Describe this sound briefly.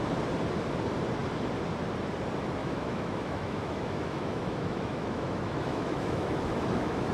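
Ocean surf breaking on a beach: a continuous wash of waves that swells and eases only slightly.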